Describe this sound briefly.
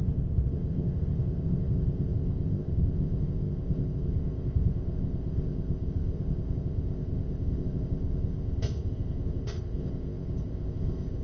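SBB RBDe 560 'Domino' electric multiple unit running along the line, heard from inside the driver's cab: a steady low rumble of wheels and running gear.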